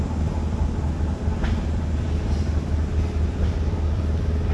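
Steady low engine rumble of a running vehicle, even in level throughout.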